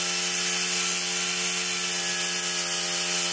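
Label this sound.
angle grinder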